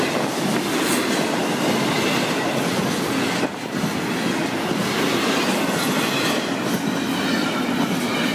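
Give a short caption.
Double-stack intermodal freight train passing close by at steady speed: a continuous rumble of rolling wheels, with their clickety-clack over the rail joints and a wavering high wheel squeal that comes and goes.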